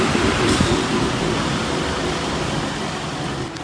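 Outdoor street ambience on a phone microphone: a low, uneven rumble with no single clear event.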